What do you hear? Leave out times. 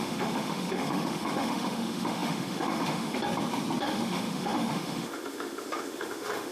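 Black plastic slotted spatula stirring and scraping frying vegetables around a non-stick frying pan, many short scraping and tapping strokes over a soft sizzle.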